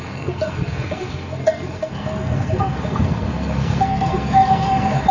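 Livestock bells clinking in short, irregular rings over a low rustle of grazing animals; about two-thirds in the ringing turns into a steadier, higher tone that holds on with brief breaks.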